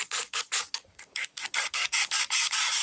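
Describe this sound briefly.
DeWalt cordless drill driving screws through a steel mounting bracket into wood, running in several bursts with rapid clicking.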